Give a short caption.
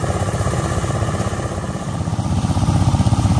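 Motorised drum rice thresher running steadily.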